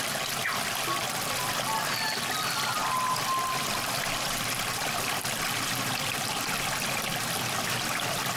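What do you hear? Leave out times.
River water trickling steadily along the bank.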